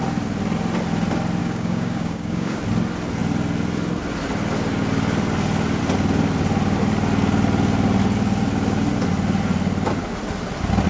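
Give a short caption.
Engine of an Argo HDI 8x8 amphibious ATV, a water-cooled Kohler, running steadily as the machine drives through swamp.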